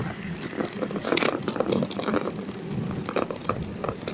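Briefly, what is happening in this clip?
Bicycle rolling over a brick-paved sidewalk, rattling and jolting on the paving, with sharper knocks now and then.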